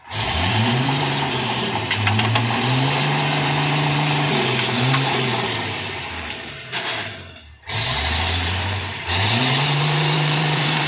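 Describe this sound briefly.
A heavy vehicle's engine revving up, holding, and dropping back again and again, with a steady rattling clatter over it.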